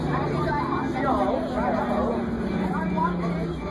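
Young passengers talking and chattering inside a moving school bus, over the steady hum of the Crown Supercoach Series 2 bus's engine, which drops in pitch near the end.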